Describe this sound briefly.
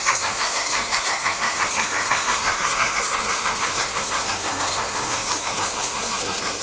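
Large-scale garden-railway model freight train running along the track.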